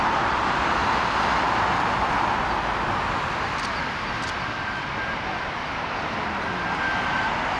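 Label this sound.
jet engine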